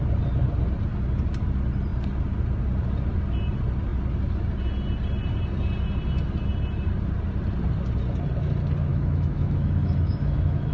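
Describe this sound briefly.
Busy road traffic: a steady low engine and road rumble.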